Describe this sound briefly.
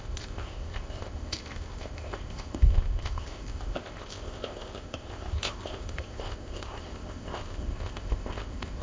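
Close-miked crunching and chewing of crisp raw vegetables: irregular sharp crunches, a few louder bites standing out, over a low steady hum.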